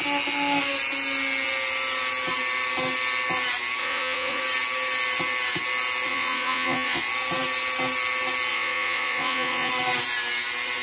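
Small rotary moto tool with a wire brush running at a steady speed, its motor giving a constant whine. Irregular light ticks come as the brush works the metal S-clip of a model locomotive motor's brush holder, polishing it.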